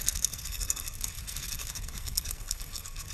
spining sculptures on a display of a thrift shop in Sougia (sony d50)